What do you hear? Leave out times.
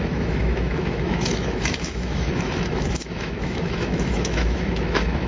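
Steady rain noise heard from inside a parked car, with many short sharp clicks and crackles on top of it.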